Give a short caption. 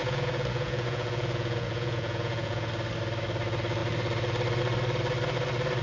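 Turbocharged Honda Civic drag car's engine running on a hub dyno.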